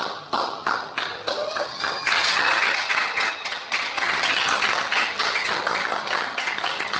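A crowd clapping: separate claps at about three a second at first, then a little over one and a half seconds in it thickens into dense applause, which fades out at the end.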